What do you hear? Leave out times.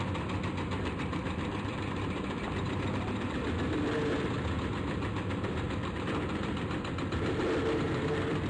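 Several Caterpillar 336D hydraulic excavators' diesel engines running under load as their demolition crushers break up a concrete overpass. The result is a loud, steady mechanical din with a continuous rattle.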